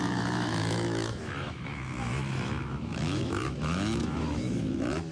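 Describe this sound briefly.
Motocross dirt bikes racing, their engines revving up and dropping back as riders accelerate out of turns and over jumps.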